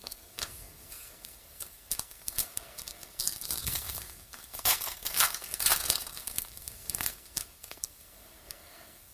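Plastic wrapper of a football card pack being torn open and crinkled by hand: a quick run of crisp crackles, loudest in the middle, with a few light clicks of card handling before and after.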